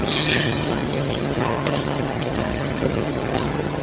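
Footsteps on a hard tiled floor, with voices in the background.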